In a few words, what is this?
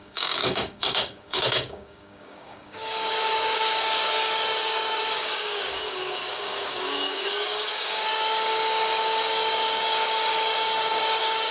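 miter saw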